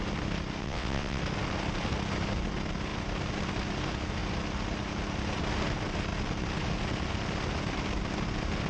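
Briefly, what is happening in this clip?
Predator 212 single-cylinder four-stroke engine on a mini chopper motorcycle running steadily at high road speed, with heavy wind rush on the microphone.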